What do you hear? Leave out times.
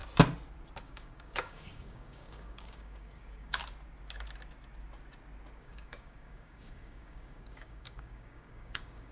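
Scattered light clicks and taps.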